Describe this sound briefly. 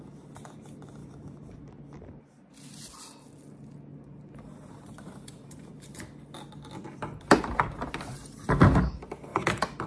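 Corrugated plastic drain hose being handled and screwed onto a plastic sink basin: scattered scraping, rustling and small clicks.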